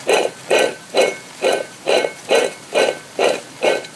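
Old water pump from a 1998 Jeep Cherokee XJ 4.0L, turned by hand off the engine, making a rough rhythmic noise about twice a second. The owner believes this pump noise was the cause of his engine noise.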